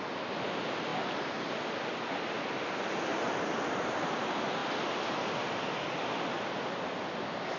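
Choppy storm surf breaking and washing onto a sandy beach: a steady rush of waves that swells slightly in the middle.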